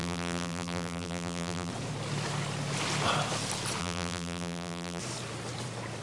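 Small boat motor running steadily, a low even hum over a steady hiss.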